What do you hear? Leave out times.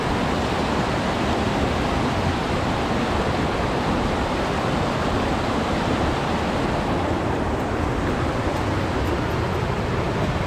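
Rushing water of a mountain stream: a loud, steady, unbroken rush.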